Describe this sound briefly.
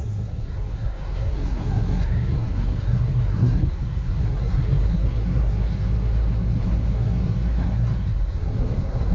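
Open-air tour trolley's engine running with a heavy low rumble as it drives.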